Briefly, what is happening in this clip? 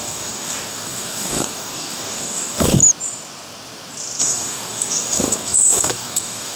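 Small birds, including a Eurasian nuthatch, landing, fluttering and pecking at sunflower seeds on a wooden bench right by the microphone: irregular soft thuds and taps.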